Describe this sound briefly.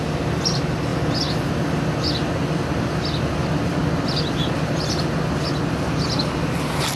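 A steady low hum, with a small bird chirping over it.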